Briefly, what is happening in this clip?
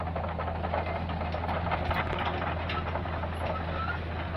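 Komatsu crawler excavator's diesel engine running with a steady low hum while the machine travels, under a busy rattle of many small clicks and clanks.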